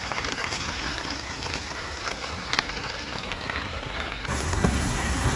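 Steady rain falling, an even hiss dotted with many small drop ticks, which grows a little louder about four and a half seconds in.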